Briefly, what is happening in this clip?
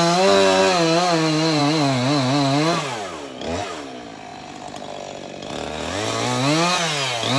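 Chainsaw at full throttle cutting into a pine trunk for a snap cut, its pitch dipping and wavering as the chain loads in the wood.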